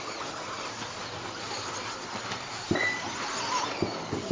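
Several 1/10-scale electric 2WD off-road buggies racing on a dirt track: a steady hiss of motors and tyres on dirt. Sharp clacks come about two and a half seconds in and a few more near the end, and a short beep sounds about two and a half seconds in.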